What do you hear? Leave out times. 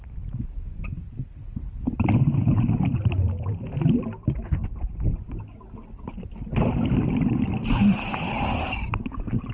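A diver breathing out underwater, heard through the camera housing.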